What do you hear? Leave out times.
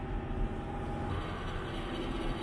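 Converted camper truck's engine running under way, heard from inside the cab as a steady low drone.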